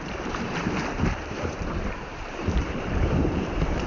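Fast river water rushing and splashing around a kayak running a riffle, with wind buffeting the microphone as a low rumble that gets heavier about two and a half seconds in.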